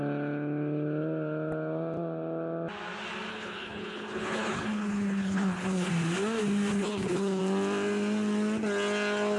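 BMW E30 rally car's engine running hard under load, first as the car drives away, then, after a cut about three seconds in, as it comes past and pulls away. Its note dips and climbs again a few times around the middle, as the throttle is eased and reapplied.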